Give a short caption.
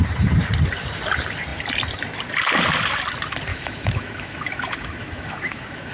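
Pond water splashing and sloshing as people wade and grope through it by hand.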